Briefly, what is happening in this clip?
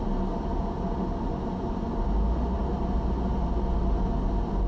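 Car engine and tyre noise heard from inside the cabin while driving.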